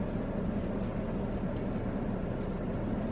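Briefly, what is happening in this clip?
Steady hum of a car idling while parked, heard from inside the cabin, with a few faint clicks.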